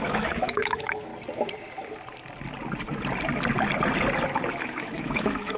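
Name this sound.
scuba bubbles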